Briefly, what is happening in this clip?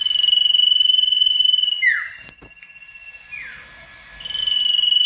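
Sirtu songbird singing loudly: about seven phrases with pauses between, each a held high whistle ending in a quick downward-sliding note.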